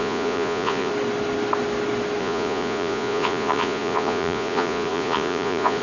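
Scattered light clicks at irregular intervals, a few in the first half and more, closer together, in the second half, over a steady low hum and hiss.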